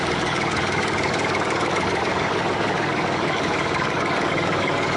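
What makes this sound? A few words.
engine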